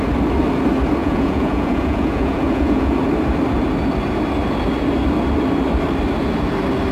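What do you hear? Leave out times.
Alstom ED250 Pendolino electric multiple unit pulling away from a platform.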